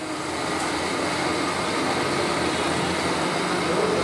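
Steady background noise of an open courtyard: an even rushing hiss with a low rumble and no distinct voices, bells or knocks.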